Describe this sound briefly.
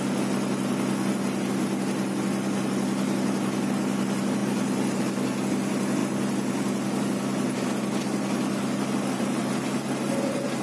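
MSRTC state bus heard from inside the passenger cabin while cruising on the highway: its diesel engine drones steadily over the road noise.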